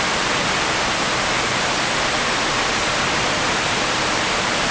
Fountain's - B Cente41.88N-87.61W
Recorded on Zoom H4N. Listening to the stepped waterfall from below on the West side of the fountain.
IL, USA, 14 June 2017